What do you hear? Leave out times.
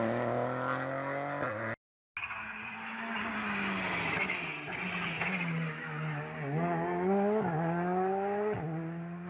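Rally cars at full attack on a tarmac stage, engines revving hard and rising and falling in pitch as they shift up and down through the gears.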